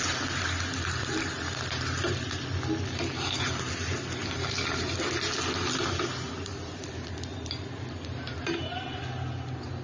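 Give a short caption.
An egg frying in hot oil in a non-stick frying pan, sizzling, with a steel spatula clinking and scraping against the pan as the egg is turned and lifted out.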